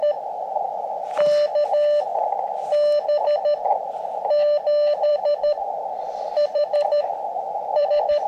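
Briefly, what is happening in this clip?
Morse code (CW) from a portable ham radio transceiver, a single steady tone of about 600 Hz keyed in dots and dashes to call CQ.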